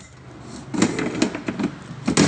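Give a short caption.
Pliers gripping and turning a nut against a metal chandelier frame and plate, making irregular clicks and knocks as the nut is tightened.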